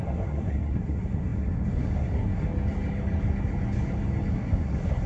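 Container ship under way: its engine and machinery give a steady low rumble with a constant drone, heard from on deck.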